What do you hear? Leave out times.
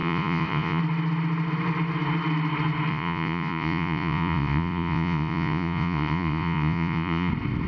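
Gaui 500X quadcopter's electric motors and propellers humming steadily, heard from the camera mounted on the quad.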